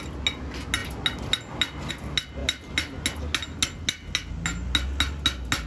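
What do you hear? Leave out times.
A hammer striking a freshly welded steel bead to chip off the slag.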